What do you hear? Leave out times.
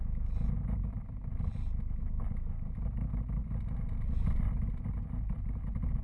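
Boat's engine running with a steady low rumble.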